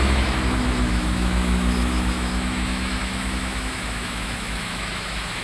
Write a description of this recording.
birds call, stream, Traffic sound